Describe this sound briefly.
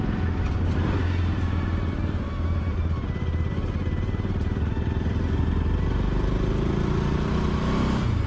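Motorcycle engine running steadily while riding along a town street, close to the microphone, with road noise.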